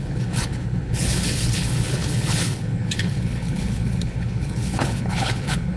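Handling of a small cardboard product box and the parts inside it: a rustle of packaging for about a second and a half, then a few light clicks and taps as small parts are picked out, over a steady low hum.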